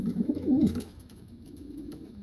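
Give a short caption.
Racing pigeons cooing at the nest bowl, in low, wavering calls. There are two bouts.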